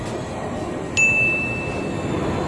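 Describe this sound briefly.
Steady buzz of a cheap toy quadcopter drone's propellers in flight.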